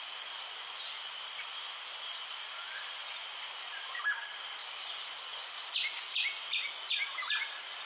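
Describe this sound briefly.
Insects ringing steadily at a high pitch, with scattered short bird calls over them.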